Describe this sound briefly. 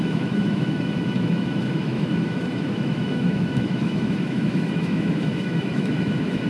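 Boeing 737 jetliner cabin noise heard from a window seat over the wing: a steady, loud drone of engines and rushing air, with several faint steady whining tones above it.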